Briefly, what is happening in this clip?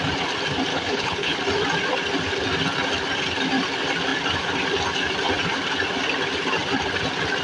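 An engine running steadily, a constant drone with a few steady tones in it.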